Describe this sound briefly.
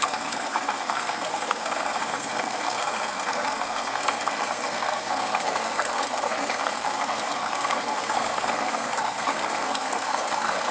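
Aquarium water bubbling and trickling steadily, a dense fine crackle with a faint steady hum underneath: the tank's running water circulation.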